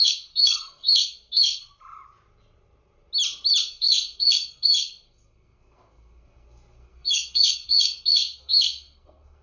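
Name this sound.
chick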